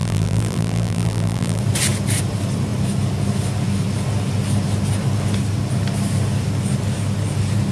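Chisel-tip cut marker stroking across paper while writing calligraphy, with two short, sharper scrapes about one and a half seconds in, over a steady low hum.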